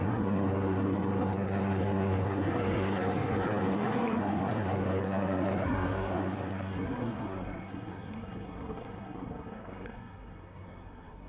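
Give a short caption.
Helicopter flying over.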